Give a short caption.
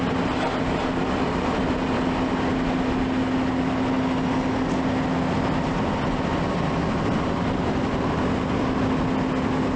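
Cummins ISM diesel engine of a 2010 Autocar Xpeditor grapple truck running steadily with a constant drone, powering the Prentice 2124 grapple's hydraulics.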